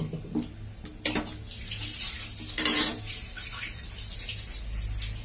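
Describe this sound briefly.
Steel ladle clinking and knocking against stainless steel cooking pots, a scattering of sharp metallic knocks.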